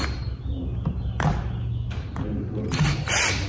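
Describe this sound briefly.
A cordless drill with a Phillips bit turning a self-tapping screw in a car armrest. It runs in about eight short bursts with pauses between.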